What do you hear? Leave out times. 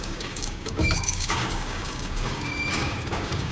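Metal chain and rigging hardware clinking and knocking as chains are hooked onto a big ceiling fan's motor unit.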